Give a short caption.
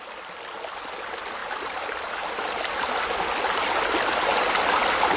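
Steady rush of water spilling from a pool waterfall and splashing into the pool.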